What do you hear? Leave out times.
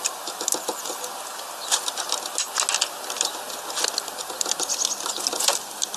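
Great tit pecking at a window bird feeder: rapid, irregular clicks and taps of its bill.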